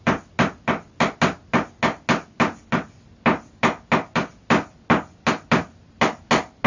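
Chalk writing on a chalkboard: a run of short, sharp taps, about three or four a second, one for each stroke of the letters, with a brief pause a little past the middle.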